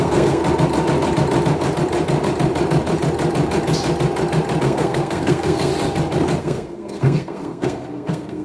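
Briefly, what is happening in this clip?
CNY computerized embroidery machine stitching a test design after servicing, its needle running at a fast, even pace.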